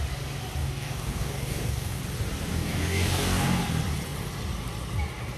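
A motor vehicle passing on a wet street: its engine hum and tyre hiss swell to a peak a little past halfway, then fade, over a steady background hiss.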